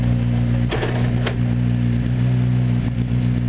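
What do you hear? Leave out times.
Skoda Fabia R5 rally car's turbocharged four-cylinder engine, heard from inside the cabin.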